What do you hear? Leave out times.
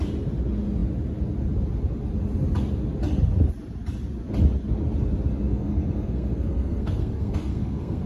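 MTR Tsuen Wan Line electric train rolling slowly through depot pointwork, with a steady low rumble and a faint hum. Its wheels click irregularly over rail joints and points.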